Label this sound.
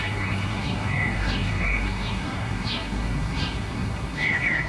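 bird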